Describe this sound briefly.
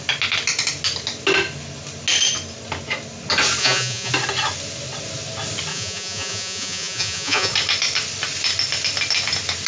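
Chopped onion, garlic, peppers and tomato sizzling in oil in two nonstick skillets, with a wooden spoon scraping and knocking against the bowls and pans as the vegetables are tipped in and stirred. Several sharp knocks stand out.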